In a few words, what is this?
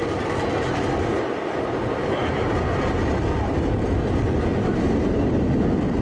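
rocket engine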